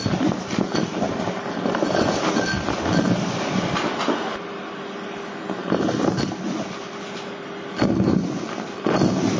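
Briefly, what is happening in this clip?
Vacuum cleaner sucking through a bare metal wand, with a steady suction rush and hum. It pulls up confetti, paper scraps, buttons, beads and coins, which clink and rattle as they strike and run up the metal tube.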